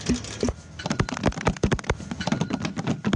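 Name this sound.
clicking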